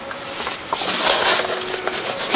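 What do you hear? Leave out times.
Irregular clusters of dry rustling and crackling clicks, coming in bursts with short pauses between them.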